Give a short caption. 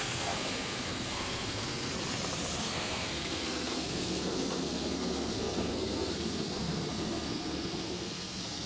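Belanger Saber SL1 touch-free car wash spraying water onto a car, heard from inside the cabin: a quiet hum with a few drips and ticks.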